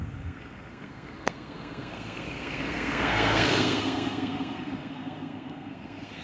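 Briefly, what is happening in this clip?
A vehicle passing close by on the road.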